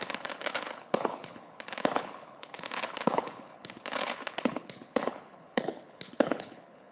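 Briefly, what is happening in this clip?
A Klasek 'Fireworks Show 192' cake of 20 mm shots firing.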